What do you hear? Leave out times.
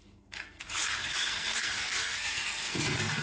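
Plastic toy vehicles being handled.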